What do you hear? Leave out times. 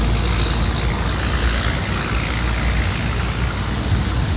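Steady low rumble of a car heard from inside its cabin, with traffic noise and a hiss over it.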